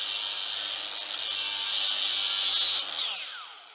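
Angle grinder grinding the pitting out of a rusty steel lawn mower blade, a steady loud whine with dense grinding noise. About three seconds in it is switched off and the disc spins down with a falling whine.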